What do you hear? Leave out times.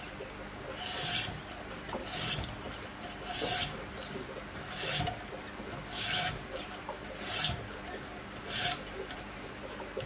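400-grit diamond stones of a Wicked Edge guided sharpener stroked along the edge of a Spyderco fixed-blade knife in CPM-S90V steel, each stroke a short rasping scrape.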